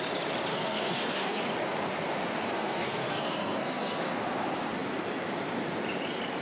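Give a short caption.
Steady rush of flowing river water, with faint, short high chirps over it.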